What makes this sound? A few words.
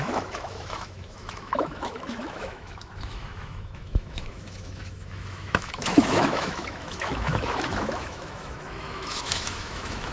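kayak paddle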